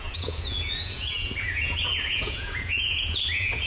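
A songbird singing a run of short, quickly repeated chirping notes, over a steady low rumble.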